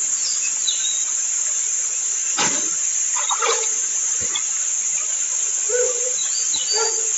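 Steady high-pitched insect buzz, with a couple of faint knocks about two and a half and three and a half seconds in.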